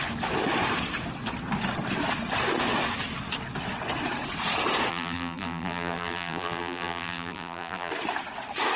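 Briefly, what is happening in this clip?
Water being bailed out of a shallow muddy pool with a bucket.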